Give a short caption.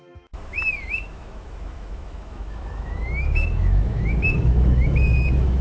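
Crew member's whistle on a Chao Phraya Express river boat, blown in a quick series of short toots and rising chirps, the signals to the helmsman while the boat docks at a pier.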